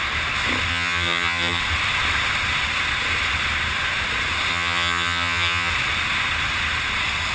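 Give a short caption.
Dirt bike riding over a rough desert track, heard from a helmet-mounted camera: a steady rush of wind over the microphone with the engine running low underneath, and a few brief knocks.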